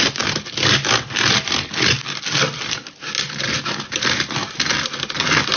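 Knife sawing through the crisp, crunchy crust of a freshly baked round loaf of country bread: repeated rasping strokes back and forth, about two a second, with a short pause a little past halfway.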